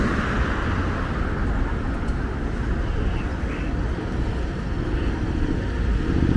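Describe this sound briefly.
Road traffic passing.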